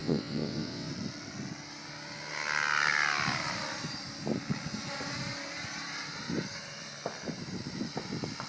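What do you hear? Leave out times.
Align T-Rex 600 Pro radio-controlled helicopter in flight, its rotor and drivetrain humming.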